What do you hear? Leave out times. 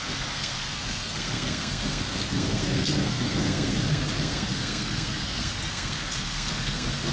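Summer thunderstorm at night: steady heavy rain with scattered drips, and rolling thunder.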